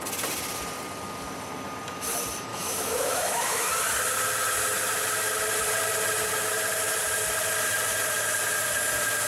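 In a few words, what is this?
belt polishing machine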